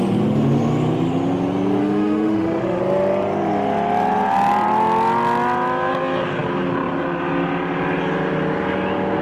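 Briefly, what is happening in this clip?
A group of supercars, Lamborghinis among them, idling at a traffic light with a deep, steady engine rumble.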